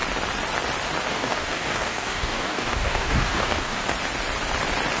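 Steady rain falling, an even hiss of drops on wet ground.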